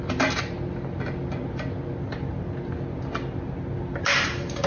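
A metal springform cake pan being handled, with light taps and clicks, then a sharp metallic clack about four seconds in and a smaller one just after.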